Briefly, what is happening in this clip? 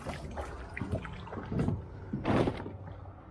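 Knocks, clicks and rustling of gear being handled on a plastic sit-on-top kayak: a PVC kayak cart and the frame seat bumping against the hull.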